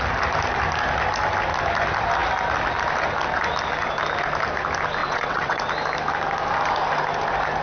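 Applause: many hands clapping steadily, an ovation for a batter walking off after a fine innings.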